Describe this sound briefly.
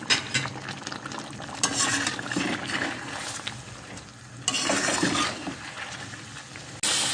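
Chicken and tomatoes frying over a high flame in an iron karahi, with a spatula scraping, tapping and stirring against the pan.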